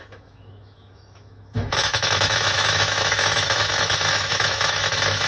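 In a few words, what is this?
MIG welder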